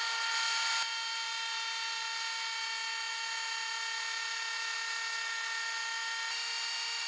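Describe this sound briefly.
Table-mounted electric router running steadily at full speed with a bearing-guided flush-trim bit: a high, even whine made of many steady tones.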